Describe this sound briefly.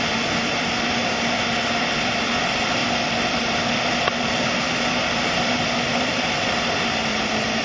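Motorboat engine running steadily at speed while towing an inflatable tube: a constant drone under the rush of wind and water.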